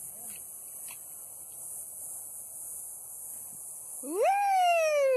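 A person lets out one long wordless whoop near the end, rising sharply and then slowly falling in pitch, over a steady high hiss.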